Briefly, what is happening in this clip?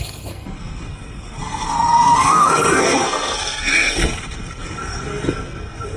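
Electric motor of an FTX DR8 radio-controlled truck whining as it is driven nearby, the pitch rising and falling with throttle and passes.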